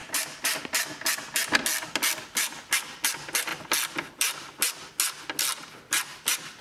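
Hand ratchet tightening a 7 mm screw, its pawl clicking in a fast, even rhythm of about four strokes a second.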